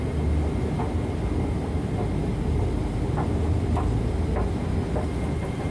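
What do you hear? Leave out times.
Central–Mid-Levels escalator running.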